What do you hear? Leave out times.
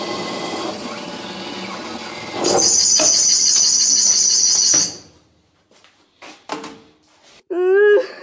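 Converted mini lathe cutting a thread on a small steel pin: steady cutting noise with a faint intermittent squeal.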